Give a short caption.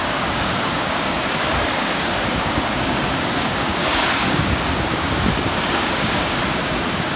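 Small surf breaking and washing up the beach: a steady hiss of foam, swelling briefly several times as waves break, with wind buffeting the microphone.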